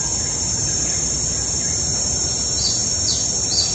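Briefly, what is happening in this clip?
Tropical rainforest ambience: a steady high-pitched insect drone, with a bird giving runs of short, quick, high notes that fall in pitch, and a lower call repeated at even intervals.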